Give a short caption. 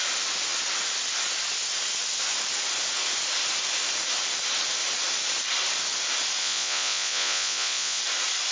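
Steam blowing out hard through an opened valve on a small 3-inch model boiler at about 60 psi: a loud, steady hiss that holds without letting up.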